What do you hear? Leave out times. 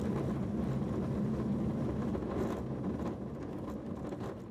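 Airflow rushing past a glider on final approach, growing louder.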